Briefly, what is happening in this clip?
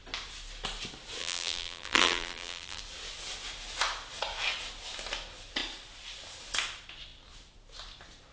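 Green surgical gloves being pulled on and worked over the hands: rubbery stretching and rubbing, with several sharp snaps.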